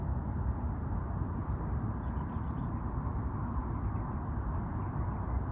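Steady vehicle noise: an even, unbroken low hum and rush with no distinct events.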